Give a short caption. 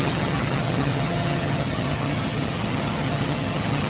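CLAAS self-propelled forage harvester running steadily under load as it cuts and chops maize for silage, a steady heavy engine hum.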